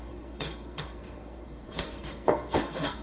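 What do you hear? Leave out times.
Chinese cleaver knocking and tapping on a cutting board, with clinks of kitchenware, as raw chicken wings are trimmed and their joints cut.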